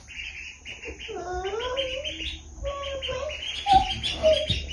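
Cayuga–Pekin cross ducklings peeping in a rapid, continuous string of short high peeps.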